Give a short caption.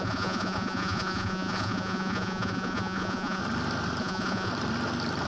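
An engine running steadily.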